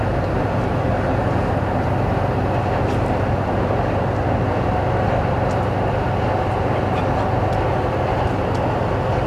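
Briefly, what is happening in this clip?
Riverboat diesel engine running steadily: a constant low drone with a hum, unchanging throughout.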